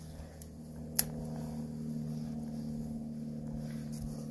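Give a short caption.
Low, steady drone of a distant engine.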